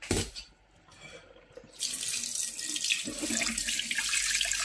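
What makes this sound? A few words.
water tap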